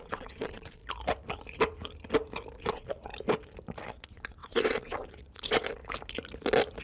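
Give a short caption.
Close-miked chewing of enoki mushrooms in a sticky spicy black bean sauce.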